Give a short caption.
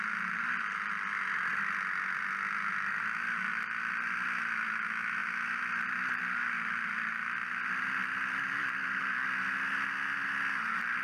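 Small engine of the vehicle being ridden, running at a fairly steady speed and easing off briefly a few times, over a steady hiss.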